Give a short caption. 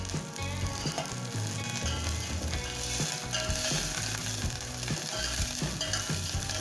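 Sliced onions sizzling in hot oil in a stainless steel pot while a steel ladle stirs them.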